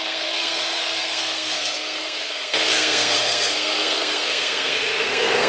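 Miter saw running and cutting through a block of walnut: a steady motor whine over the hiss of the cut. The sound changes abruptly and gets a little louder about two and a half seconds in.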